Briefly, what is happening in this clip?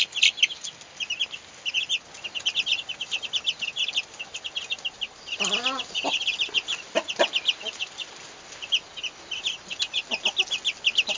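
A brood of Faverolles chicks about two and a half weeks old peeping continuously in a dense run of rapid, high-pitched peeps.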